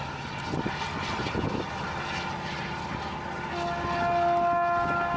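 A ship's horn sounds one steady, long blast, starting about three and a half seconds in and swelling before it stops, over a rumbling harbour background with a few knocks.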